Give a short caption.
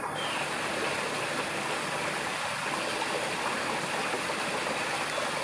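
Steady rushing outdoor background noise with no distinct events.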